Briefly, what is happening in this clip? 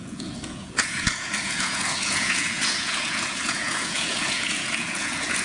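Audience applauding.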